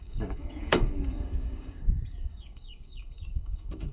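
Chickens calling, with clucking and then a quick series of short falling peeps, about three to four a second. A sharp knock comes just under a second in.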